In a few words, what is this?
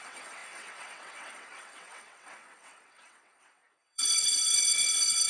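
bell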